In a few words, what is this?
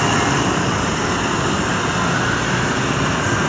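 motor vehicle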